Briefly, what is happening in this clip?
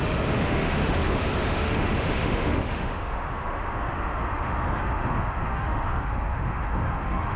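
Steady road and traffic noise from a car driving on rain-wet city streets: the hiss of tyres on wet pavement over a low engine rumble.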